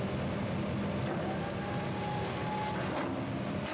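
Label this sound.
plow hydraulics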